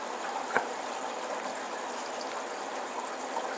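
Steady faint hiss of running or bubbling water, with one small sharp click about half a second in.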